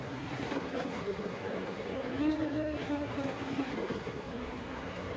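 Remote-control jet ski's dual brushless electric motors and jet drive running at speed, a steady whine whose pitch dips and rises as it carves turns, over a hiss of water spray.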